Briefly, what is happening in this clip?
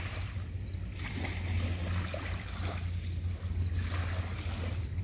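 Gentle waves lapping on a pebbly bay shore.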